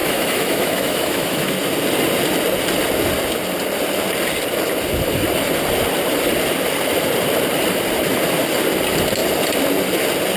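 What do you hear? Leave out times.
River water rushing and gurgling around and through a rotary screw fish trap: a steady low rush.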